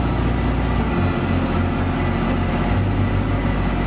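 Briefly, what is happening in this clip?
A machine running steadily with a loud low drone under a dense, even wash of noise.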